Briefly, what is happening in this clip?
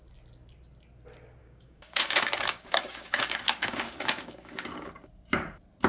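Knife chopping food on a cutting board: after a quiet start, a quick run of chops.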